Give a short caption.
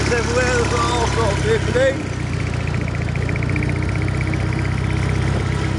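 The engine of the open vehicle being ridden across grass, running steadily under way as a continuous low drone.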